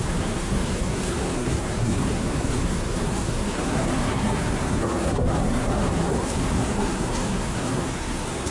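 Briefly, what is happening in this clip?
Thunderstorm recording: steady rain with rolls of thunder.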